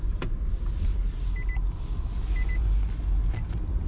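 Steady low rumble of road and engine noise inside a moving car's cabin, with a few faint clicks and two short faint high beeps about a second apart near the middle.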